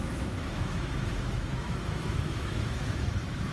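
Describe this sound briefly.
Street traffic: cars and motor scooters creeping past in congested, bumper-to-bumper traffic, a steady mix of engine and tyre rumble.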